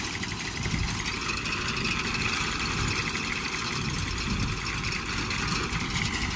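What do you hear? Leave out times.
Tractor engine running steadily while its front-mounted wheat reaper cuts the standing crop, with a faint high mechanical whine over the engine.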